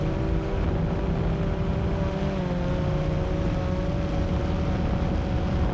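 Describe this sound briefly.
Multirotor drone's motors and propellers whining steadily, the pitch drifting slightly up and down as it flies.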